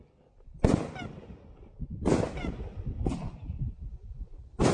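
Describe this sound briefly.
Aqua Thunder 16-shot, 500-gram fireworks cake firing shot after shot.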